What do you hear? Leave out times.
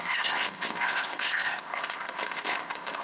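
Fast-forwarded sound of a wooden railing being assembled: squeaky, chipmunk-like chatter and quick clicks and knocks of wood.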